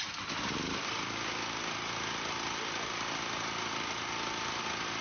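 10 kVA petrol generator set, just electric-started, climbs to speed in the first second and then runs steadily at an even, loud level.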